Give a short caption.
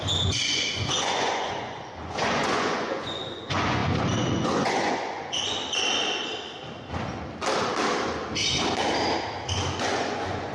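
Squash rally.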